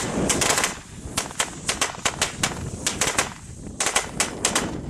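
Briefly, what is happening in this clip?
Comet F2 firecracker string going off: a rapid, irregular run of sharp bangs.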